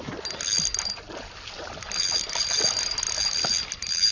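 Spinning fishing reel being cranked in stretches to bring in a hooked fish, with a steady high whine while the handle turns and faint knocks in between.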